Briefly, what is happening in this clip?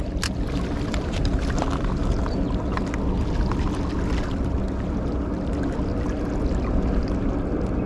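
Harbour shore ambience: a steady low rumble with a constant drone, and small waves lapping against the rocks, with a few faint clicks.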